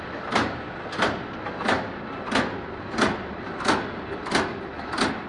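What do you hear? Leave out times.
Dog-chew strip cutter chopping the extruded strand into sticks.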